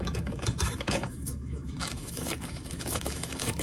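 Clear plastic wrapping on a pack of comic books being crinkled and torn open by hand: a run of sharp crackles and crinkles, the loudest about a second in.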